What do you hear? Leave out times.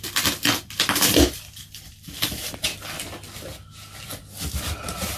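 Packing tape being ripped and peeled off a cardboard box in irregular tearing strips, with cardboard crackling.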